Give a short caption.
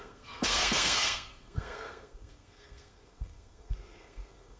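A 30 kg barbell dropped onto the garage floor.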